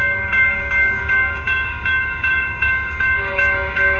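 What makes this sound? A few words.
crossing bell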